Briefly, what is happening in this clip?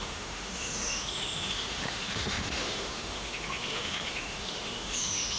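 Outdoor ambience of small birds chirping and calling again and again.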